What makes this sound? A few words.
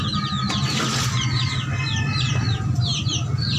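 chicken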